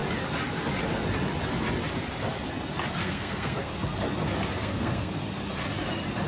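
Nebiolo printing press running, a steady mechanical clatter with light clicks through it.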